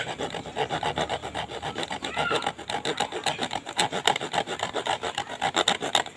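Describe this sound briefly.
Quick back-and-forth scraping strokes on a small wooden knife handle being shaped on the blade's tang.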